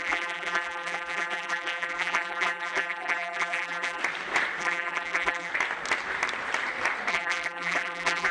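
Large audience applauding loudly and steadily: many people clapping at once in a dense, continuous patter.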